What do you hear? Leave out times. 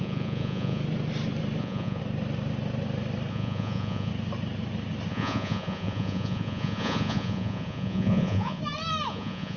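A Toyota Hilux's engine running steadily at low revs as the four-wheel drive creeps down a steep bank into a muddy pit.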